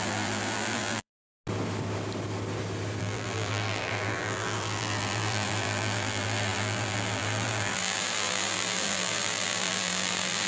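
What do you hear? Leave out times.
JCB Fastrac tractor's engine running under load while its front-mounted FAE UMM/S 225 forestry mulcher shreds brush and small trees: a steady low engine drone under a dense chopping, shredding noise.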